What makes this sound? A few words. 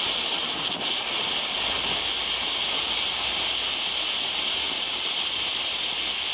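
firework fountain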